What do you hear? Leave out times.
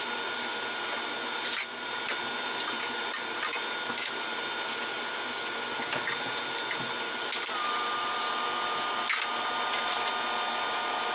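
Scattered light knocks and clicks of toiletry bottles and containers being set down on the pine shelves of a medicine cabinet, over a steady hiss.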